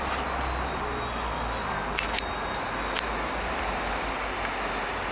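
Steady background hiss with a low rumble, broken by three sharp clicks about halfway through: two close together, then a third just under a second later.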